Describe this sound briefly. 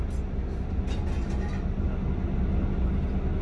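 Steady low engine hum, heard inside a parked vehicle's cabin.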